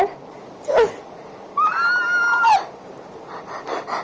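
A woman shouts 'let go' and then lets out a long, high-pitched squeal about a second long during a hair-pulling play fight, followed near the end by quick, breathy gasps.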